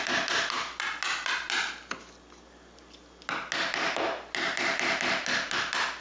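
A hammer tapping a flat-blade screwdriver used as a makeshift chisel, chipping a notch into a wooden wall top. Two quick runs of sharp taps, about four a second, with a pause of about a second between them and a scraping rasp under the taps.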